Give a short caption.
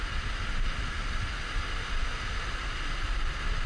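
Steady rushing of Lower South Falls, a waterfall heard from close up on the trail behind its falling curtain of water.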